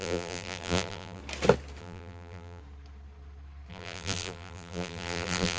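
Plastic packaging crinkling and rustling as items are handled, in two spells with a quieter pause in the middle. A single sharp knock about one and a half seconds in is the loudest sound.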